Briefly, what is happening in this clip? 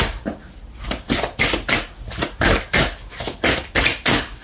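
A deck of cartomancy cards being shuffled by hand.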